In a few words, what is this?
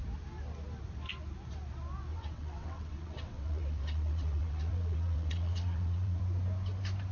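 low hum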